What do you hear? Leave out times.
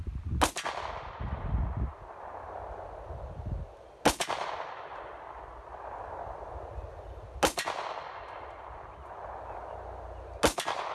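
Makarov pistol firing 9×18mm rounds.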